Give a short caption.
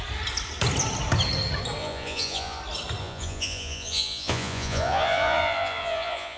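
Players shouting and calling out in a reverberant gymnasium, mixed with sharp thuds of a volleyball being struck and bouncing on the court floor.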